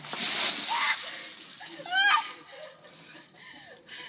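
A large plastic basin of ice water dumped over two people's heads, the water splashing down in a loud rush that lasts about a second. Two rising high-pitched shrieks at the cold, the louder one about two seconds in.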